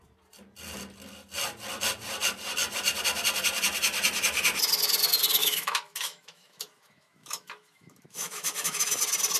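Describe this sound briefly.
Hand saw cutting across a wooden board held in a bench vise, in two long runs of rapid back-and-forth strokes with a short pause between them.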